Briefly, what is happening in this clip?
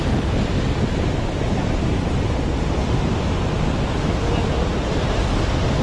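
Strong wind buffeting the microphone over the steady wash of breaking ocean surf.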